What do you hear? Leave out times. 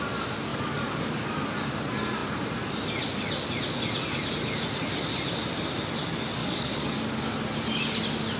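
Insects trilling steadily in a high, even drone, over a low background rumble of outdoor noise.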